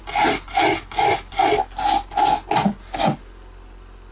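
A stiff brush scrubbing rust off a small wet metal part from an antique electric iron, in about nine quick rasping strokes, roughly two a second, that stop a little over three seconds in.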